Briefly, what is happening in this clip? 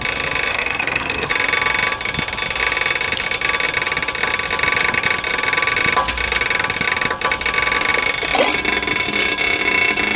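Small wood stove with a steel pot of cheese fondue on it.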